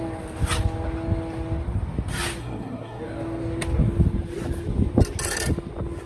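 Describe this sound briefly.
Building-site sound: a steady engine-like hum from a running machine, over a low rumble, with a few sharp knocks.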